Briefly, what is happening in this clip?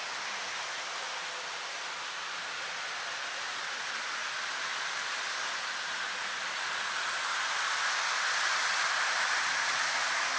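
Electric model trains running on their track loops: a steady rushing whir of wheels and motors.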